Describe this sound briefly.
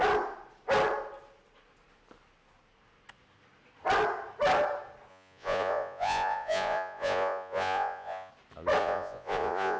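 Young German Shepherd barking.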